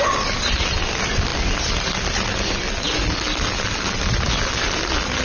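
Rain falling: a steady hiss with scattered small drop ticks.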